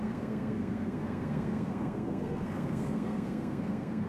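Steady running noise of an MTR Tung Chung line K-train electric multiple unit at speed, heard from inside the carriage: an even rumble with a held low hum.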